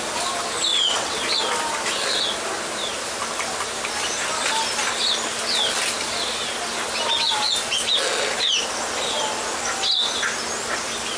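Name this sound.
bird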